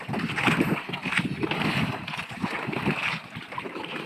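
Water splashing and sloshing against a bamboo-outrigger fishing boat's hull as a fishing net is fed over the side, with some wind on the microphone. It is uneven, with no steady engine sound, and eases off in the last second or so.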